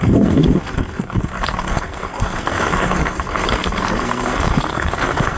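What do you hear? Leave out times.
Small wheels of a loaded rolling cart rattling and rumbling over rough asphalt.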